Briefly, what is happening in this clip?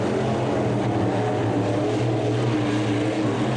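A field of IMCA Sport Mod race cars with V8 engines racing on a dirt oval, running loud and steady. The engine pitch rises and falls as cars pass.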